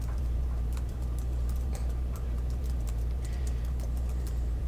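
Computer keyboard typing: a run of faint, irregular key clicks as a search word is typed, over a steady low hum.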